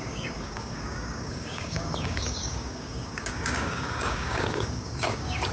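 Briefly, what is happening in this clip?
Birds chirping now and then, faint.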